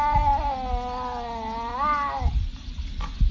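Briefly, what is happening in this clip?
Tabby cat yowling in two long drawn-out calls.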